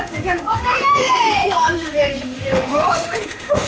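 Children and adults talking and calling out close by, with a long high-pitched child's call rising and falling about a second in. A short sharp knock comes just before the end.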